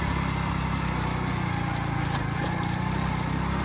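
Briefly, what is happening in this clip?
Motorcycle engine running steadily while the bike is ridden along.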